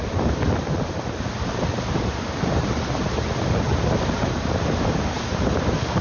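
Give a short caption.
Wind buffeting the microphone over the churning, rushing wake water behind a fast-moving boat, with a steady low rumble.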